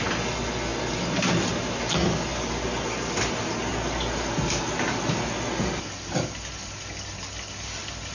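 Kitchen work sounds: a few sharp knocks and clatters, the loudest about two seconds in, over a steady background noise that drops off about five and a half seconds in.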